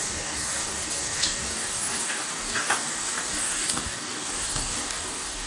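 ILIFE V50 Pro robot vacuum running: a steady hiss from its suction and brushes, with a few light clicks about one, two and a half, three and a half and four and a half seconds in.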